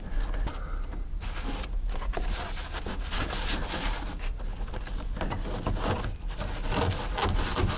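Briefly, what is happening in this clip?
Carpet being rubbed and pressed by hand onto a VW Beetle's sheet-metal floor pan, an irregular scraping and rustling.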